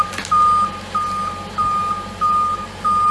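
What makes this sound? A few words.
reversing alarm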